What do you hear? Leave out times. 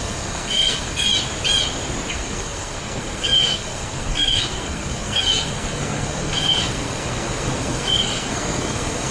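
A steady high-pitched drone of crickets or similar insects runs throughout.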